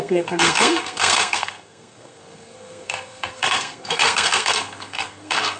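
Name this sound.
steel plate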